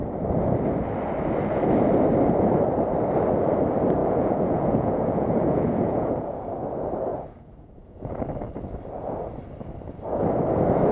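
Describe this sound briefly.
Wind buffeting the microphone.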